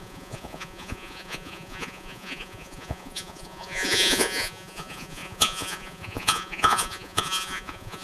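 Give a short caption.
Wooden spoon scraping and clicking against a ceramic pot while soup-soaked rice in spicy beef soup (yukgaejang) is scooped up and chewed wetly, with four louder breathy slurps spread through.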